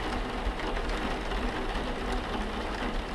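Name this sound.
rain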